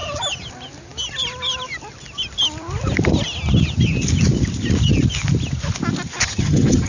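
Domestic hens clucking, with many short, high chirps through the first half. From about halfway in, irregular low rustling and thudding from the handheld camera being carried through grass takes over.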